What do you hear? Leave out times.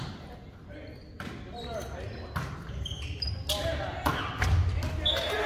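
A volleyball rally in a gym: about five sharp smacks of the ball being served, passed, set and hit, echoing in the hall.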